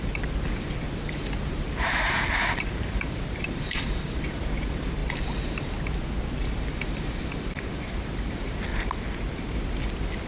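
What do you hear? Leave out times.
Mostly quiet.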